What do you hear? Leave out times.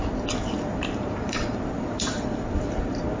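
Close-up mouth sounds of a person eating fried rice vermicelli with her fingers.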